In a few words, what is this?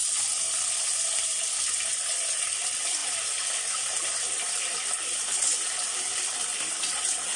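water tap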